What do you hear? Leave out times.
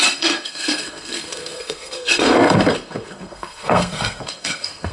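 Ceramic plates clinking and clattering as they are picked up and set down, in a few separate knocks.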